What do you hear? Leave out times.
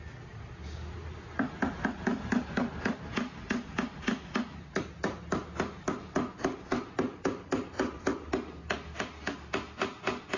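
Plastic-faced mallet knocking on the metal around a KYMCO Cue 125 scooter's rear wheel hub.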